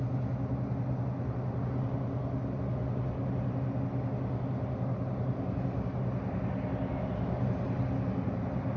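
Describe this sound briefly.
Bus engine running with a steady hum over road and cabin noise, heard from inside the bus during the ride.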